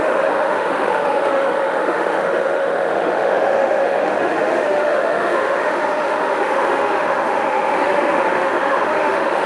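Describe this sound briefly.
Radio-controlled construction models.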